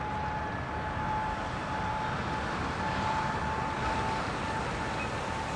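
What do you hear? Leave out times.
Airbus A380's jet engines running with a steady rumble.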